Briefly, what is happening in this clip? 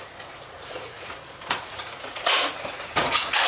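Nerf foam-dart blasters firing in a fight.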